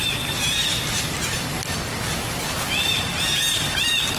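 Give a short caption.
Birds chirping: clusters of short, high, arched chirps over a steady outdoor background.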